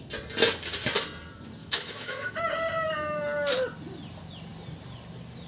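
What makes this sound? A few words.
shovel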